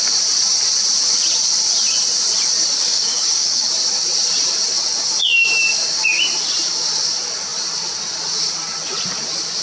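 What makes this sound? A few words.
schiffornis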